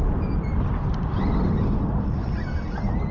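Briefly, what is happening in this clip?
Water washing against a pedal kayak's hull as it is pedaled after a hooked fish, under a steady low rumble, with a few faint, wavering high squeaks.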